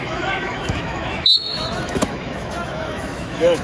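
Referee's whistle, one short, sharp blast about one and a half seconds in, restarting a wrestling match from the neutral position, over the chatter of a crowded hall.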